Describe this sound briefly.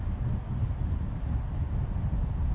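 Car driving at a steady speed: a continuous low rumble of road and wind noise, with wind buffeting the microphone.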